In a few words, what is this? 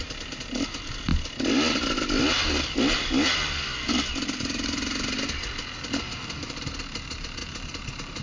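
dirt bike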